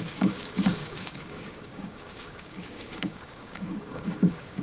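Cord being wrapped around thin wooden poles for a tripod lashing: faint rustling with a few soft knocks of the poles and hands.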